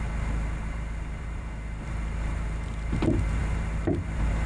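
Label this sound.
wood knocking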